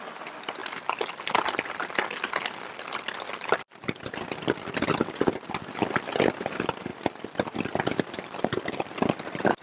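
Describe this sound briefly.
Hail and rain pelting a tent's fabric from inside the tent, a dense, uneven patter of hits.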